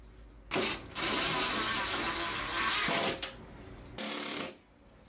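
Power drill-driver running in three bursts, driving screws at the enclosure's wall-mounting bracket: a short burst about half a second in, a longer run of about two seconds, then a brief one near the end.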